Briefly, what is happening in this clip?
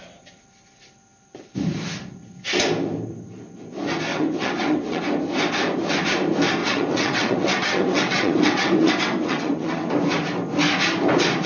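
Cheese-grater rasp scraping in quick back-and-forth strokes over partly cured body filler, shaving the sticky top layer down to rough it in before sanding.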